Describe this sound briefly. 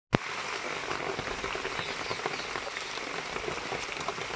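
Battered pineapple rings deep-frying in hot coconut oil in a steel wok: a steady, dense sizzle and crackle.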